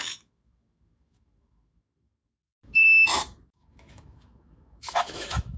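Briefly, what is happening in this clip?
Buzzer of an Arduino RFID door lock giving three quick high beeps.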